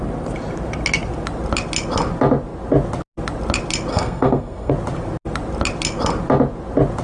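Ice cubes clinking against a glass beer mug as it is handled: a quick, irregular series of sharp clinks in short runs.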